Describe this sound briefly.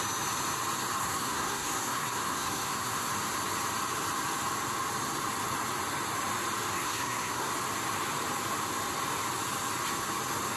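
Partly dismantled PHS Airstream Vitesse blade hand dryer running at full blow: a steady, loud rush of air over the high whine of its motor, which the owner takes for a vacuum-cleaner-type motor.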